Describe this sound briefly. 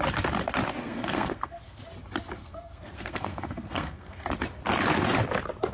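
Plastic bag crinkling and rustling as it is handled, in irregular bursts.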